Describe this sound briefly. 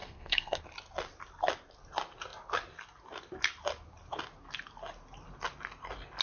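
A person biting and chewing crunchy raw vegetables close to the microphone.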